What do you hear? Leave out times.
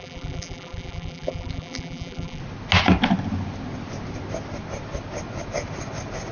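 A fine-mesh metal sieve of flour and cocoa powder being tapped and shaken over a glass mixing bowl to sift the powder through.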